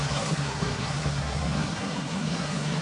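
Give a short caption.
Crawler track loader's diesel engine working steadily, its pitch rising and falling several times as it is throttled up and down under load, with a few sharp knocks from the machine.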